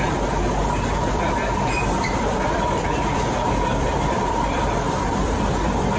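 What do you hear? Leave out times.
Siemens C651 metro train running at speed, heard from inside the carriage: a steady rumble of wheels on track with a faint steady high tone.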